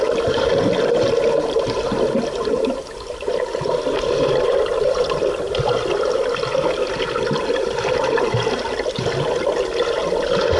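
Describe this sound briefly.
Underwater sound picked up by a submerged camera.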